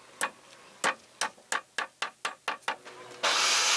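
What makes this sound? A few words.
hammer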